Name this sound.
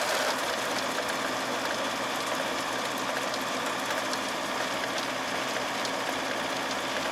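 combine harvester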